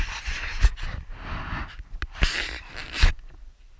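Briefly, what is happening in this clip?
Handling noise on a GoPro Hero 4 as it is carried and turned by hand.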